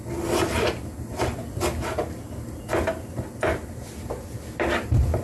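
Small kitchen knife slicing tomato on a white plastic cutting board, the blade knocking the board in irregular strokes.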